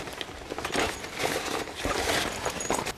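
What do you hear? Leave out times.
Footsteps, with the knocks and rustling of gear being moved about in a van.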